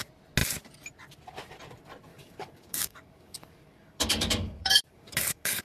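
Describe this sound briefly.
Stick (arc) welding on a steel square-tube frame.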